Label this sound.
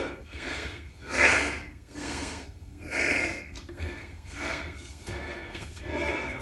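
breathing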